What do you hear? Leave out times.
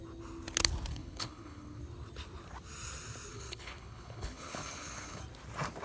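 Scattered rustling and light knocks of hands working on dirt ground, setting sticks and seed for a box trap.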